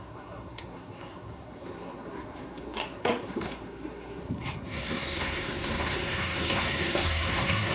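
A few light knocks of kitchen utensils at a stainless steel sink, then the kitchen faucet turned on about five seconds in, with water running steadily into the steel sink.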